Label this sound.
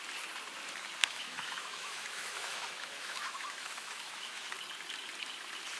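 rain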